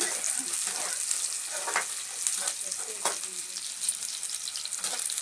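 Onions, garlic and dried red chillies sizzling in hot oil in a metal kadhai, with a steel ladle scraping and clinking against the pan as they are stirred.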